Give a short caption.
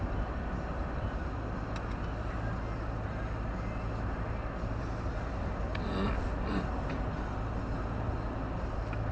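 Steady road and engine noise inside a moving car's cabin, with a deep low rumble and tyre hiss, plus a few light clicks.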